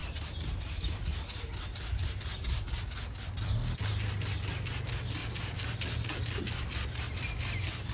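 Hand trigger spray bottle spritzing detailing spray onto car paint and glass in quick repeated squirts, about four or five a second, over a low steady rumble.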